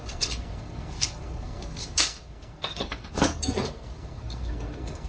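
Truck alternator and its metal parts handled on a workbench: scattered sharp metallic clicks and knocks, with a louder clatter around three and a half seconds in as the unit is moved, over a steady low hum.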